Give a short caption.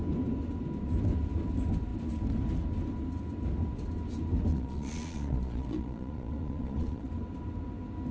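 Passenger train running along the track, heard from the driver's cab.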